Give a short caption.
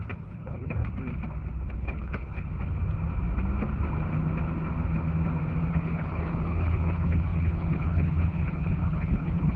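Motorboat engine running under way.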